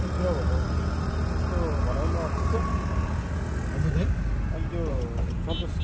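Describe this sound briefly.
Steady low road and engine rumble inside a moving car's cabin, with voices talking over it.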